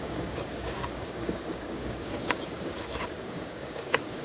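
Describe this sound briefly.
River water rushing in a steady hiss.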